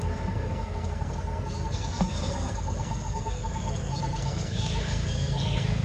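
Tropical forest ambience: a steady insect drone, joined in the middle by a high shrill insect trill, with two quick falling whistle-like calls from a bird near the end and a low rumble underneath from about four seconds in.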